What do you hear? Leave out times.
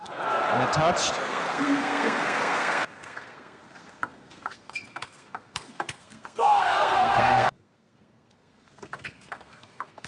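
Table tennis rallies: a celluloid ball clicking off bats and table in quick exchanges, with crowd cheering and shouting after two of the points. Each cheer cuts off suddenly.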